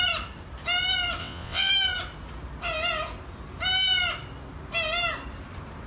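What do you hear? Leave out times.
A bird calling over and over: a few drawn-out calls.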